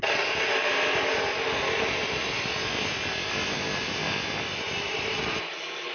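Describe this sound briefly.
HiKOKI abrasive cut-off (chop) saw grinding through a steel bar.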